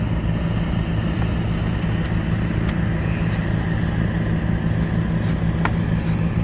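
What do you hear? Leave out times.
An engine running steadily, a low even hum.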